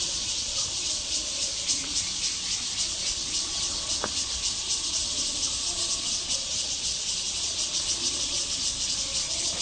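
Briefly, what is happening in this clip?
Dense insect chorus: a steady, high, fast-pulsing buzz that holds without a break.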